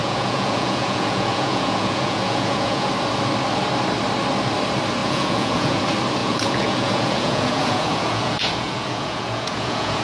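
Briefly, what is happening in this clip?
A sharp plastic snap as the fridge's evaporating drip tray is pulled free of its mount on the compressor.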